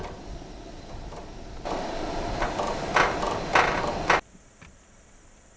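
Pancakes sizzling on a camp-stove griddle, with a silicone spatula scraping and knocking on the griddle as a pancake is flipped; a few short scrapes come close together before the sound cuts off suddenly, leaving a faint hush.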